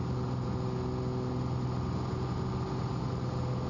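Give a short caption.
Piper Lance's six-cylinder piston engine and propeller droning steadily at a constant pitch, heard from inside the cabin in flight.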